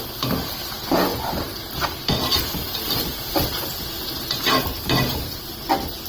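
Slotted spatula stirring minced beef and vegetables in gravy in a pot, in short scraping strokes at irregular intervals, over a faint steady sizzle from the pan on low heat.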